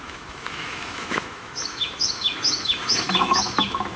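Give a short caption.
A small songbird calling.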